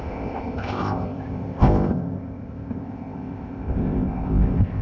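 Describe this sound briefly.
Farm vehicle engine running steadily.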